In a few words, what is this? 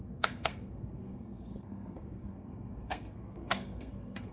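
plug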